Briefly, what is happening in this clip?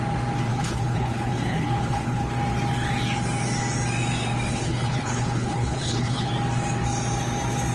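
Operating-room equipment running: a steady low hum with a constant high tone over it, unchanging throughout.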